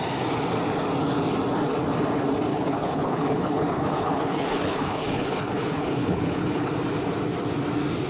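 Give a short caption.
JetCat P-400 turbine engine of a giant-scale RC L-39 Albatros model jet running on the ground: a high whine that slides up and down in pitch over a steady rushing roar.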